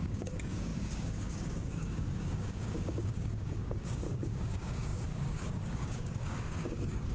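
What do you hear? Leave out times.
Double-stack container train's well cars rolling past: a steady heavy rumble of steel wheels on rail, with scattered clicks and clanks.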